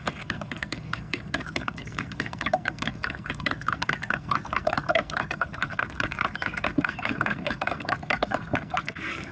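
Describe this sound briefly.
Raw eggs being beaten with a metal spoon in a ceramic bowl: a few single taps.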